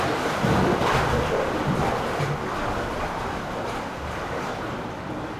sound of waves under the pier. this harbour was destroyed by heavy winter storms years ago, shortly after it was built. it's supposedly the smallest harbour of the world.